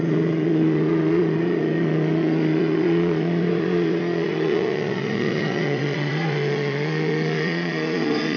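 2013 Ford Mustang GT's 5.0-litre cross-plane V8 at full throttle on a chassis dyno, its pitch climbing steadily through a long pull in one gear. It breathes through GT500 axle-back mufflers.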